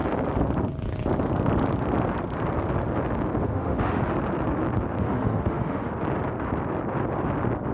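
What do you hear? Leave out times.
Steady, loud wind rush on the microphone of a moving vehicle, mixed with its running noise.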